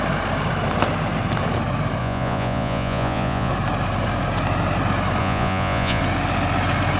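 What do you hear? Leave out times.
Six-cylinder diesel engine of a 2011 New Holland T6050 tractor running steadily.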